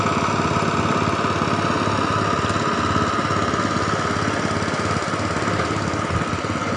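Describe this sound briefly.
A small engine running steadily: a continuous drone with a fast, even pulse that doesn't change.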